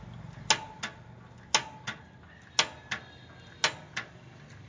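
Homemade spring-loaded power hammer worked by hand, its coil springs flexing as the arm rocks: a string of sharp metallic clanks at uneven intervals, some followed by a short ring.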